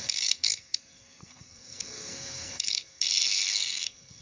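Homemade mini grinder, a bare DC motor with a small cutting disc, cutting into a concrete nail in several short harsh bursts. The longest burst comes about two and a half to three and a half seconds in, with quieter motor running between the bursts.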